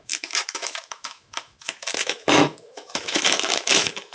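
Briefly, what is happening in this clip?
A foil trading-card booster pack being torn open and its wrapper crinkled, in several rustling bursts.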